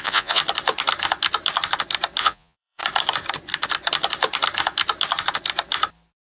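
Rapid typing on a keyboard, quick clicks in two runs separated by a short pause, stopping about a second before the end.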